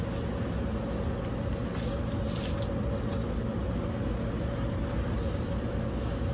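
Steady low mechanical hum of workshop machinery, with a held tone above it. A brief soft brushing sound comes about two seconds in.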